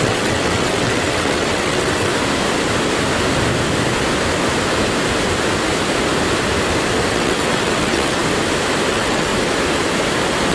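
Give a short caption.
Steady rush of a boulder-strewn mountain torrent, whitewater tumbling over rocks, loud and unbroken.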